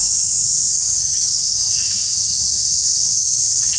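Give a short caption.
A steady, high-pitched insect chorus drones without a break.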